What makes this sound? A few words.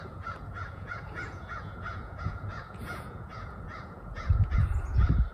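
crow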